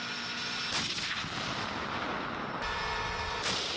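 Two main-gun shots from an M1 Abrams tank's 120 mm smoothbore, about two and a half seconds apart. Each is a sharp blast with an echoing tail.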